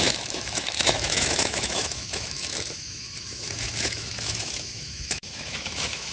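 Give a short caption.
Dry leaf litter crunching and rustling irregularly as the forest floor is worked over.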